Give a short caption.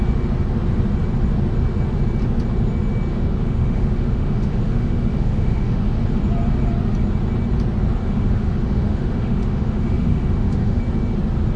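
Heavy truck engine and road noise while driving.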